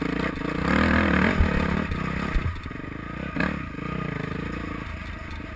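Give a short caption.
Dirt bike engine riding a rough dirt trail, revving up and falling back again and again with the throttle.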